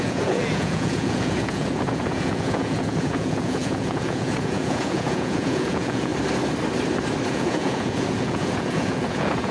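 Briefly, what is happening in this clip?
Indian Railways passenger train running at speed, heard from an open coach doorway: a steady rumble of wheels on rails mixed with rushing air.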